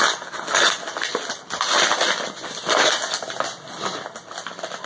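Wrapping paper crinkling and tearing in short, irregular rustles as a wrapped gift is opened by hand.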